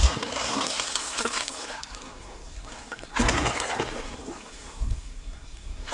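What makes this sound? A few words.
water splashing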